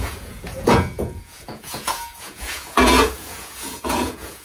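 A broom sweeping a wooden floor, its bristles brushing in short strokes. Sharp knocks on the boards come at the start, about a second in, and loudest about three seconds in.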